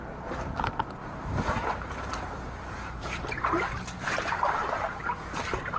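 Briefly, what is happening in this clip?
Water gushing and splashing out in irregular surges from a drain line that a high-pressure jetter has just unblocked.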